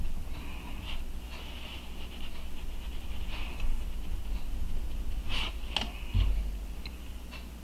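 Foam sponge brush dabbing paint onto a small diecast car body, a run of soft scratchy dabs over a steady low hum. A couple of sharp clicks come about five and a half seconds in, followed by a dull thump.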